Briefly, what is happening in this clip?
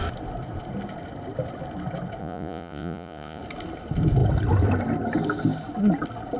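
Underwater sound of a scuba dive.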